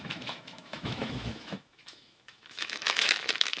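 Packaging rustling and crinkling as groceries are handled in a cardboard box. There is a spell of rustling, a short lull about two seconds in, then louder crinkling of a cellophane-wrapped spaghetti package near the end.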